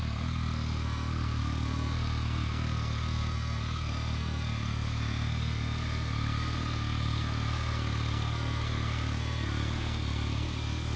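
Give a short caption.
Yamaha XSR900's 847 cc three-cylinder engine idling steadily through an Akrapovic exhaust.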